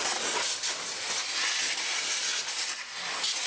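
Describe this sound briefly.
Compressed-air blow gun hissing loudly as it blows dust out of an empty car air filter housing.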